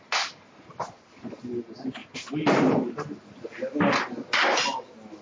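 Short, scattered bursts of voice and a few light knocks in a table tennis hall between points, with no rally being played.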